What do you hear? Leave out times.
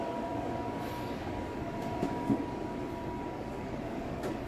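Brasília Metro electric train running, a steady rumble of wheels on rails with a steady high whine over it.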